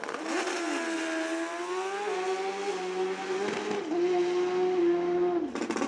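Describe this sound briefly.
Racing dirt bike engines running and revving, their pitch rising and falling again and again.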